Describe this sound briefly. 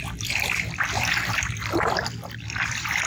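Shallow river water sloshing and splashing irregularly as a man wades and handles a cast net.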